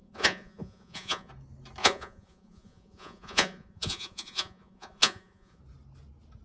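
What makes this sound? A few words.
spanner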